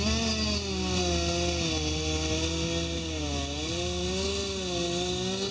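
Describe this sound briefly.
Two-stroke chainsaw carving into a wooden log.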